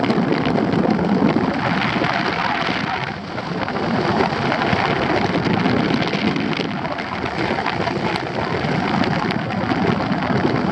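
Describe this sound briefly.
Airflow rushing over the microphone in paraglider flight: a steady, rough wind noise that swells and eases a little.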